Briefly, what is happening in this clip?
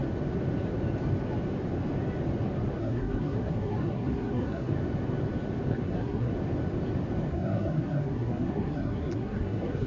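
Airliner cabin noise: a steady, even, low rush of engines and airflow with a faint thin high tone running through it.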